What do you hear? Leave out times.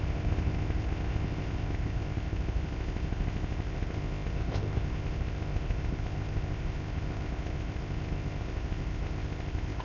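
Forklift engine running steadily while it hoists a car engine out of its bay, with a few sharp clanks and knocks from the engine and its fittings shifting as it comes up.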